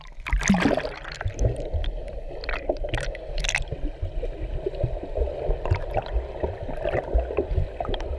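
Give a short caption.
Water gurgling and bubbling as heard by a submerged camera: a muffled, churning wash with frequent sharp bubble pops and splashes.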